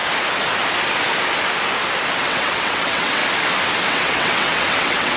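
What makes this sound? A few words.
wind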